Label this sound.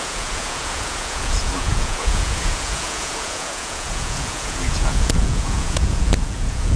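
wind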